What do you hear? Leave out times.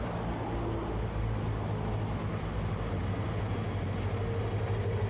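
Diesel locomotives hauling a freight train, a four-engine lash-up, heard over a steady rushing noise.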